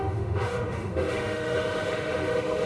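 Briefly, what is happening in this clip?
Freight locomotive's air horn played in a long, varied sequence of long and short blasts, over the rumble of diesel engines and wheels clacking on the rails as the locomotives pass.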